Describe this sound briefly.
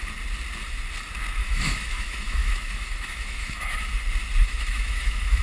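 Dog sled runners sliding over packed snow, a steady rushing scrape, with wind buffeting the sled-mounted microphone as a low rumble.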